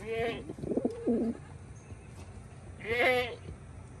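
Quavering bleats from a farm animal: two calls about three seconds apart, with a lower, shorter call about a second in.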